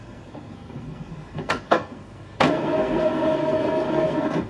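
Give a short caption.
Epson XP-3200 inkjet printer running its initial ink charging.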